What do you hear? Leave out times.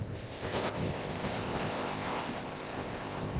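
2015 Nissan Frontier PRO-4X pickup's V6 engine running as the truck drives past over a rutted dirt and snow trail, under a steady rush of tyre and wind noise on the microphone.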